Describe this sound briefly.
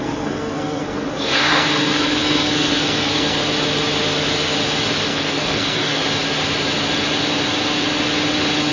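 Industrial robot arm with a cutting spindle carving a foam block: a steady motor hum throughout.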